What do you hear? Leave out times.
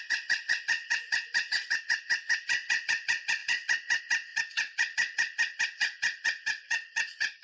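Pileated woodpecker calling.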